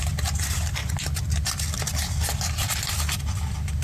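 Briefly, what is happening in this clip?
Paper crinkling and creasing as fingers fold and press a many-layered paper origami model: a continual run of small, irregular crackles and rustles over a steady low hum.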